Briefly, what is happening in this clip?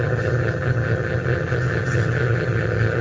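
A steady machine hum made of several held tones, unchanging throughout.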